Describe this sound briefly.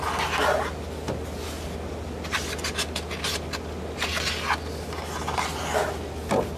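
Pages of a pearl-finish patterned paper pad being turned and smoothed flat by hand: a run of short rustles and slides of paper on paper, over a steady low hum.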